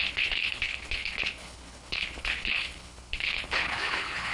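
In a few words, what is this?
breakfast cereal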